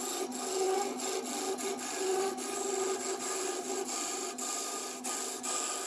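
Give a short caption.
A hand-held turning chisel scrapes and cuts a spinning glued-up vase of different-coloured woods on a Burt wood lathe, over the steady hum of the lathe motor.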